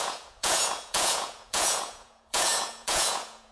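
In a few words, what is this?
pistol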